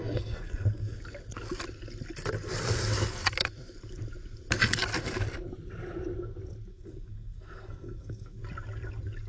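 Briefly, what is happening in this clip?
Underwater water noise heard through a submerged camera in a river: muffled gurgling and low rumbling.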